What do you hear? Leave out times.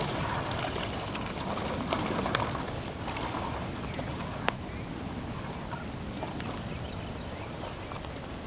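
Horses' hooves stepping and splashing in a shallow, stony river, with scattered knocks against the stones over a steady wash of water.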